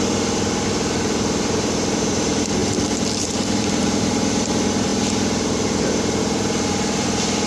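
A steady mechanical hum at a constant pitch, like a running engine or motor.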